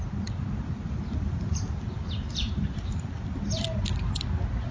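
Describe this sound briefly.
Small irregular clicks and clinks from a metal wristwatch and its link bracelet being handled and turned in the hand.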